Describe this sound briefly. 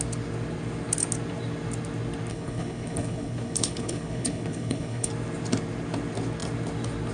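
A small screwdriver, screws and plastic landing-gear legs clicking and tapping as the legs are screwed onto metal retract units. The clicks are scattered and sharp.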